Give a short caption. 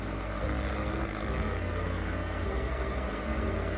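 John Deere 1025R compact tractor's three-cylinder diesel engine running steadily while the front-end loader works.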